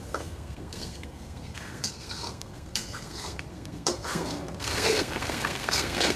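Spice paste being stirred and fried in oil in a cooking pan: scraping and clinks of the stirring utensil against the pan, with the frying sizzle growing louder about four seconds in.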